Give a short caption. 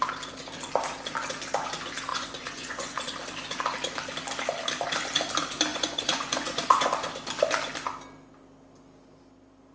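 Silicone whisk beating eggs and sugar in a glass bowl.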